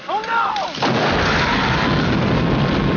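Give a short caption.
Movie flamethrower firing.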